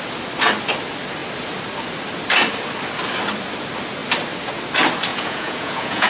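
Pioneer CT-M6R six-cassette changer mechanism clicking as it sequences through its tapes during an all-rewind cycle: about nine sharp, irregularly spaced mechanical clicks over a faint hiss, the loudest about two and a half seconds in.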